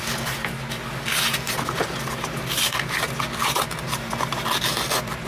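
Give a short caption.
Gable tops of paperboard milk cartons pried open by gloved hands: the sealed coated paperboard crackles and tears in short bursts.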